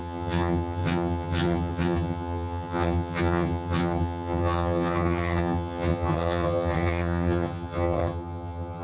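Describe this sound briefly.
A metal spoon stirring and scraping through thickening milk sausage gravy in a small 8-inch frying pan, with frequent sharp clicks of the spoon against the pan. A steady low hum runs underneath.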